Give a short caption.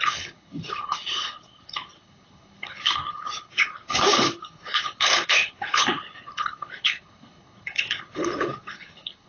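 Chewing and other mouth sounds of people eating rice and chicken curry by hand, in short irregular bursts.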